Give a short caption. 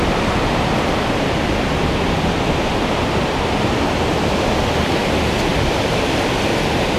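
Steady, even rush of flowing river water, with no change in level throughout.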